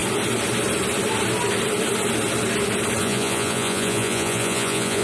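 Potatoes and bitter gourd frying in oil in a wok, giving a steady, even sizzle.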